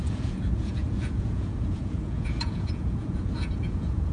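Low steady rumble with faint rubbing and a few light scattered clicks: handling noise on a hand-held phone microphone.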